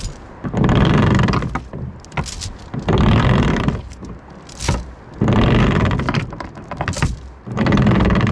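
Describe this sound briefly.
An anchor line hauled in by hand over a small boat's bow.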